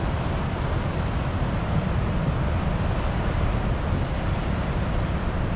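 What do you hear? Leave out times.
Ocean surf breaking on a sandy beach, a steady roar mixed with wind on the microphone.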